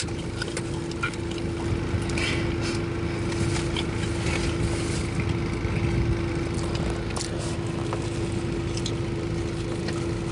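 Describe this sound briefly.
Steady low hum of a car heard from inside the cabin, with one constant droning tone. Scattered short crunches, crackles and rustles come from a crisp-battered corn dog being bitten and chewed.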